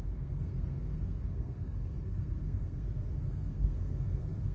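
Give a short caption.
A car driving through city traffic, heard from inside the cabin.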